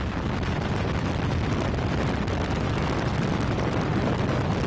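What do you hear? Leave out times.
Yamaha AR190 jet boat under way at speed: a steady, loud engine and jet-drive drone mixed with heavy wind buffeting on the microphone.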